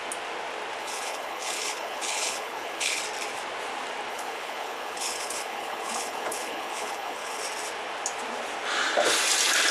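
Turkish shavette straight razor with a half blade scraping through lathered stubble in short, faint strokes. About nine seconds in, a tap runs into the sink for about two seconds.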